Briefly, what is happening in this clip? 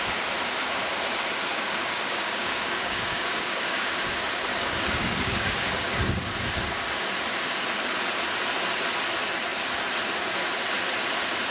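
Steady rush of a fast mountain river's whitewater rapids.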